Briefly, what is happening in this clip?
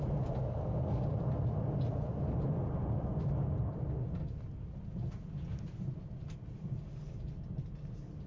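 Passenger train running, heard from inside the carriage: a steady low rumble of wheels on rails and running gear.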